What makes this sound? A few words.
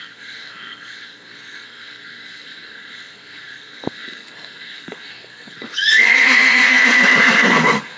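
horse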